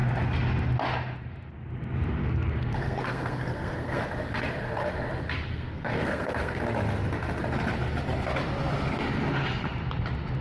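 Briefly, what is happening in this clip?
Skateboard wheels rolling over rough asphalt, with several sharp clacks of the board slapping the ground as tricks are popped and landed.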